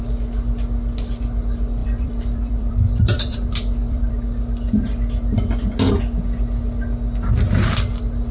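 Metal spoons clinking against a glass mixing bowl and being set down on a plate: a few sharp clinks a little after two and a half seconds in, a single clink about five and a half seconds in, and a short scraping clatter near the end, over a faint steady hum.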